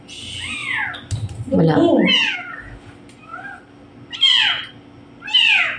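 A cat meowing repeatedly: several short meows, each sliding down in pitch.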